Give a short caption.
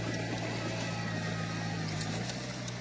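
Diesel engine of a Komatsu crawler bulldozer running steadily.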